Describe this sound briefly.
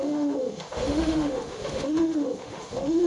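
Alföldi-Körösi tumbler pigeons cooing, many coos overlapping.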